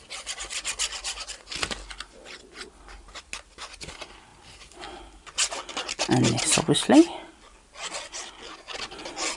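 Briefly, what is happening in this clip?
The nozzle tip of a squeeze bottle of liquid glue scraping and rubbing across paper, with light paper rustling, as glue is run under torn paper pieces. It comes as soft, uneven scratches with short ticks.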